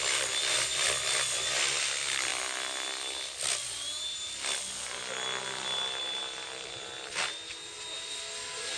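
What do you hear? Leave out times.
Electric Mikado Logo 600 SE radio-controlled helicopter flying aerobatics: the rotor blades buzz and the motor gives a high whine. Its pitch slides down and up several times as it passes and changes manoeuvre.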